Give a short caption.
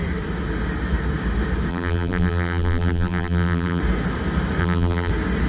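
A motorcycle riding at road speed, with wind buffeting the microphone: a loud, steady, mostly low rumble.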